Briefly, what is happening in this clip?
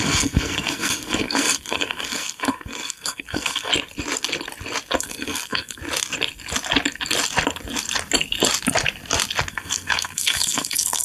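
Close-miked crunching and chewing of a seasoned fried cheese ball dipped in creamy white sauce.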